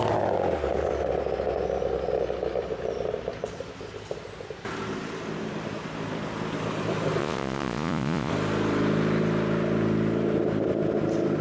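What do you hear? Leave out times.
A Ford Fiesta ST's four-cylinder engine revs up in a rising sweep, drops back and breaks into a fast, uneven crackle.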